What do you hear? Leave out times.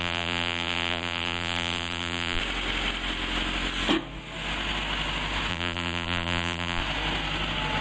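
Caterpillar 446B backhoe loader's diesel engine running steadily while the backhoe boom and bucket are worked, with a few short knocks standing out over it.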